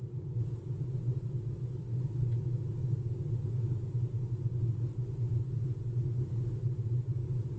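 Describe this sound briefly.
Steady low road and tyre rumble heard inside the cabin of a Tesla electric car driving along, with no engine sound.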